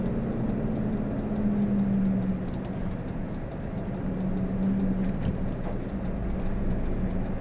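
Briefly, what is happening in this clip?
Engine and road noise of a moving vehicle heard from inside its cab.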